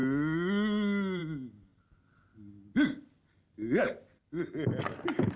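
A man's voice holding one long drawn-out call that rises and falls in pitch, then three short hiccups about a second apart.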